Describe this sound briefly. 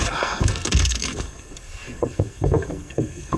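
A bowfin thrashing on a boat floor.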